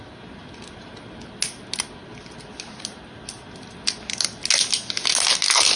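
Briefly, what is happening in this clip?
Clear plastic shrink wrap being torn and crinkled off a stack of trading cards.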